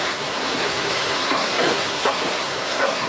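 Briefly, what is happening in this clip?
Steady hissing, rushing noise like running water.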